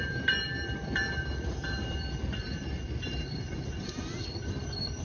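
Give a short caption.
An MBTA commuter rail train approaching and running past.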